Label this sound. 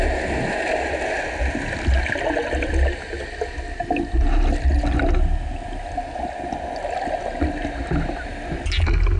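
ship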